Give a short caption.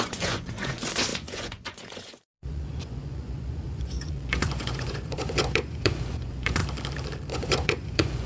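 Clear 'fake water' slime pressed and pulled by fingers in a bowl, giving scattered soft wet clicks and pops.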